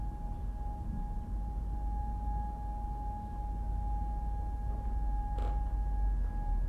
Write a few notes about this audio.
The Hinterhof is eerily quiet. It's as if many of those living here don't exist. Maybe they've gone away. I'm not hearing children any more. This tone is often present and sounds no different from always (it is an accidental wind flute from one of the external pipes from the heating system) but it's detail is more apparent with less urban rumble. There's a slightly harmonic hiss associated with it hasn't been clear till now. Also the city's sub bass is more audible. Interesting which sounds are revealed when normal acoustic backdrop changes. There also more sirens, presumably ambulances.